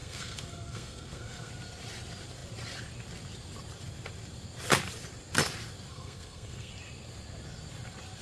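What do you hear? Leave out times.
Knife blade chopping into soil and plant roots.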